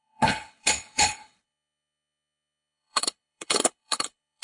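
Steel hand tools clinking against the axle nut and hub while the axle nut is worked loose: three sharp ringing clanks in the first second and a half, then a quicker, irregular run of lighter clinks from about three seconds in.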